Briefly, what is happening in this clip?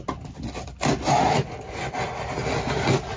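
Cardboard shipping box being cut and pried open by hand: irregular scraping, rustling and tapping of cardboard and packing tape, with a few sharper knocks.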